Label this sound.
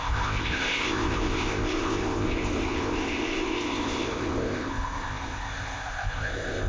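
kart engine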